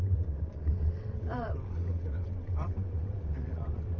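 Steady low rumble of a car running on the road, with a couple of short voice fragments over it.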